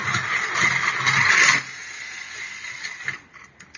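Battery-powered toy train's motor and gears running on plastic track: a steady high whine with rattling that drops off sharply about two seconds in. A fainter whine lingers briefly, then a few sharp plastic clicks come near the end.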